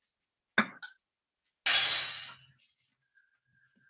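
A tin can of coconut milk clinking sharply against the rim of a red enamel pot as it is emptied in, with a lighter clink just after. About a second later comes a brief rushing noise that fades out.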